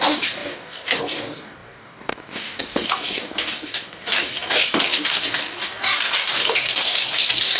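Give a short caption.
Broom brushed and jabbed at a French bulldog on a wooden floor while the dog bites and tugs at it.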